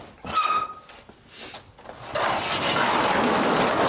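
A sectional garage door being opened by hand: a sharp click and a clack with a brief squeak at the start, then, about two seconds in, a steady rumble as the door rolls up along its tracks.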